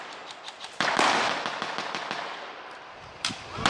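Airsoft guns firing: sharp snapping shots, a loud one about a second in followed by a quick run of fainter shots that fades, then another sharp shot near the end as rapid fire picks up again.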